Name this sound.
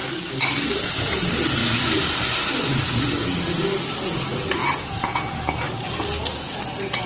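sizzling oil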